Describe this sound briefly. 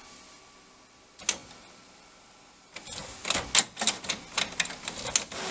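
Canon Pixma MX922 all-in-one working through a copy job: scanner and paper-feed mechanisms clicking and whirring.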